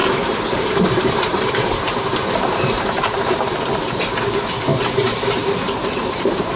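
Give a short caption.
Eurasian badgers eating peanuts from a plastic feeding tray.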